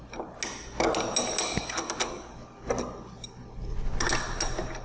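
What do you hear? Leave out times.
Metal tie rods being fitted and turned on a triaxial cell to clamp its top to its base: a run of light metallic clicks and ticks in several clusters.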